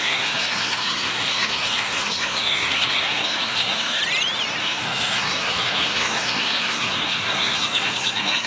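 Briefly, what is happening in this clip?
A large flock of great-tailed grackles calling together as they gather to roost at dusk: a dense, unbroken chorus of many overlapping squeaky rising whistles and chatters.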